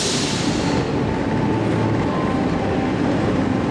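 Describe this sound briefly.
1985 KONE inclined elevator car running along its inclined track, a steady rumble.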